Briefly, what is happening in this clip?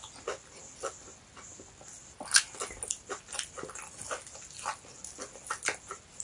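Close-miked eating sounds: soft, wet chewing with many short clicks and smacks of the lips and mouth as boiled yam in tomato stew is eaten by hand.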